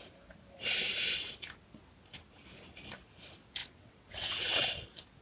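A man breathing out heavily twice, each breath an airy hiss of about a second, with a few small mouth clicks between.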